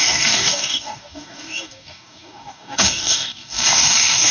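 Rustling in leafy undergrowth, with a single sharp click about two and a half seconds in.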